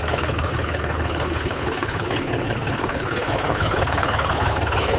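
John Deere tractor's diesel engine running steadily as the tractor drives along a dirt track towing a trailer; the low engine hum eases about two seconds in and comes back strongly near the end.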